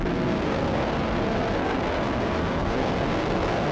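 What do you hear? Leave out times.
Loud onboard sound of a motorcycle at speed on a racetrack: heavy wind rushing over the microphone nearly buries the engine.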